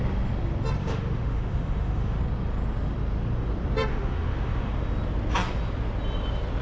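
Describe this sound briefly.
Steady engine and road rumble of a car in motion, with a few short vehicle horn toots from the traffic.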